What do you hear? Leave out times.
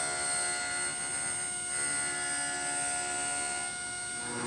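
Electric power tools working a half-inch PVC sheet: a table saw running through the board.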